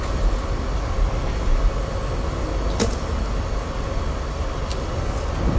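Badminton rally: a few sharp cracks of a racket hitting the shuttlecock, spaced one to two seconds apart, the loudest about two and a half seconds in, over a low steady hall hum.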